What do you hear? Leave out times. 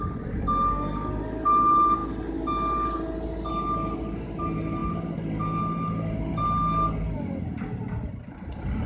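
JCB 4CX backhoe loader's diesel engine running under load.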